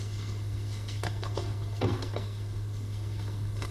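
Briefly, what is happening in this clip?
Light metal clicks and taps of a bolt, washer and support bracket being hand-fitted to a golf cart's roof strut.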